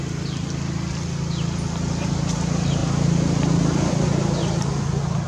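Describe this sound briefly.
A motor vehicle's engine passing by.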